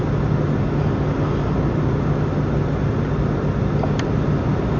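Steady outdoor traffic noise: a low engine hum under an even rush, with two sharp clicks about a second apart near the end.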